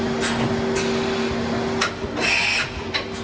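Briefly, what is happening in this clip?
Micro Dynamics MEGA 30VT CNC vertical machining center running, its spindle giving a steady two-pitched hum.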